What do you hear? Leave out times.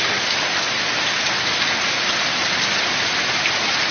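Heavy rain falling steadily on a street and roadside water, a dense even hiss.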